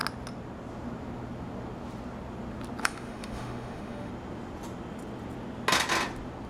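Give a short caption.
Metal spoon clinking against a ceramic bowl and a waffle while mango cubes are scooped, a handful of sharp clinks, some in quick clusters, over a steady background hum.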